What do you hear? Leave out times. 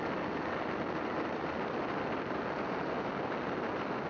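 Motorcycle riding at road speed: heavy wind rush on the microphone with the bike's engine running underneath.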